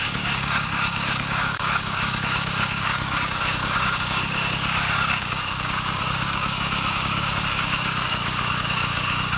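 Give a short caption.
80cc two-stroke motorized-bicycle kit engine running while the bike is ridden, its pitch rising and falling with the throttle. The owner says it is running badly and not winding out, which he puts down to its intake and carburetor.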